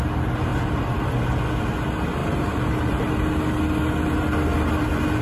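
Volvo single-drum roller compactor's diesel engine running steadily as the roller drives slowly over a gravel base, a constant low drone.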